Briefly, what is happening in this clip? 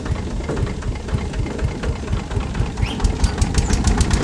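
Engine-driven straw chopper running.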